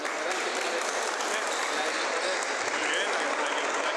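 Spectators in a gymnasium applauding, starting suddenly and carrying on steadily, with crowd voices mixed in.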